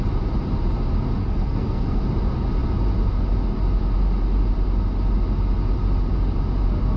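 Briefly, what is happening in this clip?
Steady road and tyre noise with engine drone inside a moving car's cabin, heaviest at the low end and even throughout.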